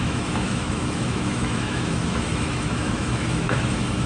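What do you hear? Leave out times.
Clausing Colchester 15-inch gap-bed lathe running under power, its spindle and geared headstock giving a steady hum. Scattered sharp clicks and clunks come as the carriage handwheel and feed levers are worked.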